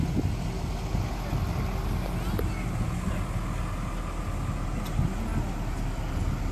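A red fire engine's engine running with a steady low rumble as the truck drives past, with no siren.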